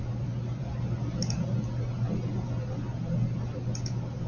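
Two faint computer clicks, each a quick pair of ticks, about two and a half seconds apart, over a low steady hum.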